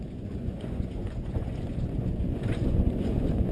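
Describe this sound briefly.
Mountain bike descending a dirt trail, heard from a helmet-mounted camera: wind noise on the microphone and tyres rumbling over dirt, rocks and roots, with scattered rattles and clicks from the bike.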